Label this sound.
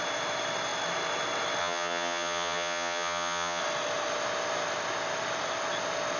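insects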